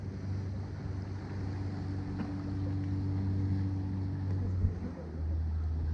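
Outboard motor of a small boat running past close by, a steady low drone whose pitch steps down slightly about four and a half seconds in.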